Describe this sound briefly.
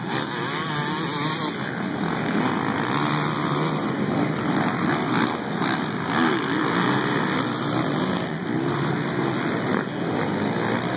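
Several motocross dirt bike engines revving and falling off in overlapping, repeated rises and dips of pitch.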